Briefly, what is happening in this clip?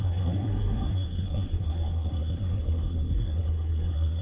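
Dirt bike engine running.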